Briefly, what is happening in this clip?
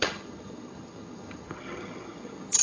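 Small clicks from opening a plastic lip gloss tube and drawing out its applicator wand.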